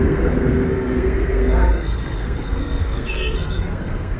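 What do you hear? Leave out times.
Road traffic rumbling at a bus stop.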